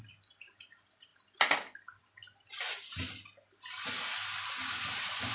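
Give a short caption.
A few sharp pops from oil spattering around tempe fritters frying in a wok.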